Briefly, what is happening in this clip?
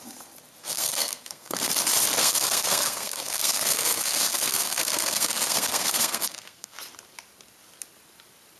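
Plastic air-cushion packing bags crinkling and rustling in irregular bursts as a kitten and a hand move among them in a cardboard box.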